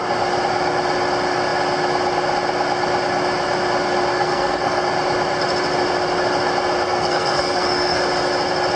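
Metal lathe switched on and running steadily, its spindle turning a three-jaw chuck and a steel shaft supported on a revolving tailstock center: an even machine hum with a constant tone.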